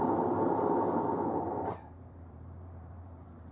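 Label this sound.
propane burner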